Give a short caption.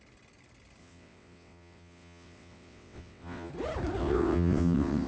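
A steady rush of wind through the forest, heard through the open tent door.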